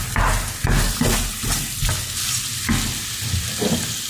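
Freshly added diced raw chicken breast frying with onion and green pepper in a non-stick pan, sizzling steadily. A wooden spoon stirring it knocks against the pan several times in the first three seconds, then stirs more quietly.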